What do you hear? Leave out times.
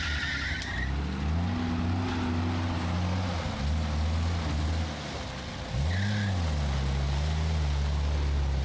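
Car engine revving up and down again and again under load, with three long bursts of hiss as the wheels spin on rough off-road ground.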